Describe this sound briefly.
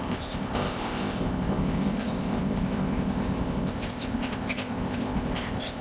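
Inside the cabin of a Hino RK intercity bus cruising at highway speed: a steady low engine drone and road noise, with frequent rattles and clicks from the body.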